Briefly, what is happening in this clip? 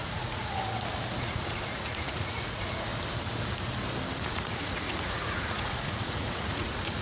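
Steady rain falling, with scattered sharp drips of single raindrops.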